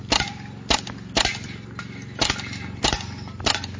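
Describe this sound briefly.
Crosman AK-1 CO2-powered BB rifle fired in semi-auto mode.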